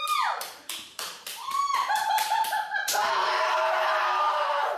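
A young man screaming and yelling in excitement: a long high yell that drops away at the start, a few sharp smacks, a run of short barking yelps like seal noises, then about three seconds in a loud, harsh scream that cuts off near the end.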